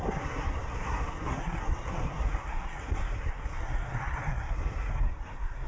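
Gusty wind buffeting the microphone: a loud low rumble with scattered short thumps, over a steady rushing hiss.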